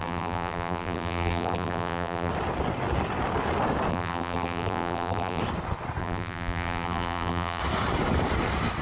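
Wind rushing over the microphone with road and engine noise from a moving vehicle, swelling louder for a couple of seconds about three and a half seconds in.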